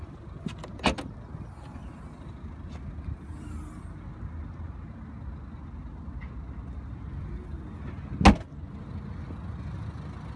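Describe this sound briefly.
Ford Focus 1.6 TDCi diesel idling steadily.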